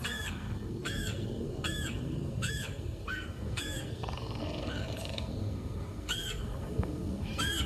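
Red-headed woodpecker calling: a run of repeated calls, each rising then falling in pitch, about one every three-quarters of a second, with a pause in the middle and two more calls near the end.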